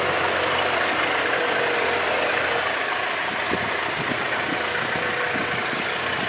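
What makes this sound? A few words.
locomotive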